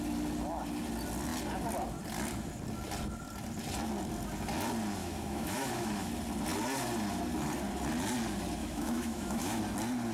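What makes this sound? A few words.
car engine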